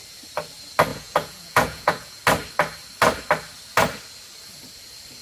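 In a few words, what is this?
tool on wood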